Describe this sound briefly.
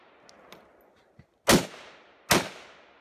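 Five gunshots from a competitor shooting a 3-gun stage, each with a short trailing echo.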